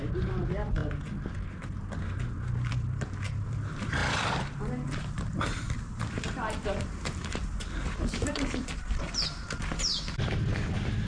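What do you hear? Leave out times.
A donkey's hooves clopping on an asphalt road as it is led along, a quick run of light ticks.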